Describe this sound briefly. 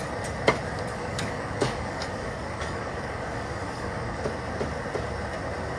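Steady crowd hubbub and hum of a busy outdoor market, with a few sharp, isolated cleaver strikes on a wooden chopping board.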